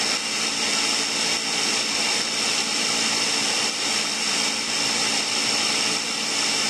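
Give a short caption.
Countertop blender running at speed, pureeing potatoes and onion into a frothy batter: a steady motor noise with a high whine.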